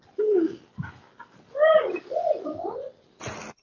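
Soft wordless vocal sounds, a person humming or cooing in short pitched phrases. Near the end there is a brief plastic crinkle as a bag of flour tortillas is opened.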